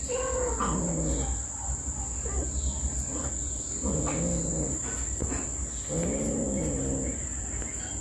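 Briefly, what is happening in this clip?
Domestic cats yowling.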